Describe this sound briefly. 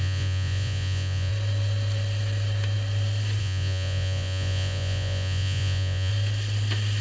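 New Holland tractor engine running steadily under load while the Shelbourne hedge cutter's flail head cuts grass on a ditch bank.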